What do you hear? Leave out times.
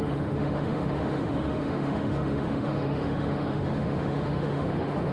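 Motorcycle engine running at a steady speed under a heavy rush of wind on the microphone.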